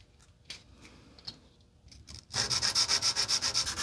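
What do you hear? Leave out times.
Hand rubbing and scrubbing on the steel flat of a rusty carbon-steel yanagiba sashimi knife, working the surface rust off. It comes in several stretches that stop and start abruptly.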